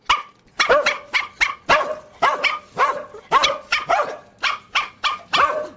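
A dog barking repeatedly. A few spaced barks come first, then a quick run of about three barks a second, which cuts off abruptly near the end.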